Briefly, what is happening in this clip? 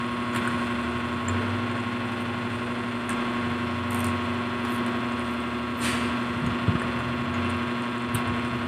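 A steady electrical hum, with a few faint scattered clicks and crunches of people eating fried food by hand.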